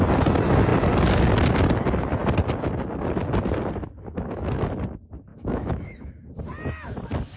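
Wind buffeting a phone's microphone on a moving roller coaster, a heavy rushing that drops off sharply about three and a half seconds in.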